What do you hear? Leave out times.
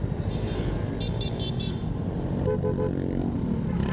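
Several small motorcycle and scooter engines running at close range, rising and falling in speed as the bikes pull away.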